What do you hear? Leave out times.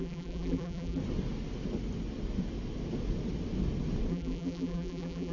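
Heavy rain on the roof and windscreen of a moving Daihatsu Terios, heard from inside the cabin over a steady low rumble of road and engine noise.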